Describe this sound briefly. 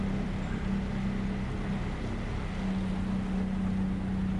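Engine running at a steady speed, a continuous low hum.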